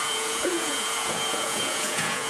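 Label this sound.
vacuum cleaner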